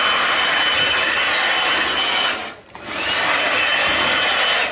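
Cordless handheld blower running with a steady high whine and a rush of air, blowing cutting dust off AAC cladding panels. It is let off about two and a half seconds in, spins back up with a rising whine about half a second later, and stops near the end.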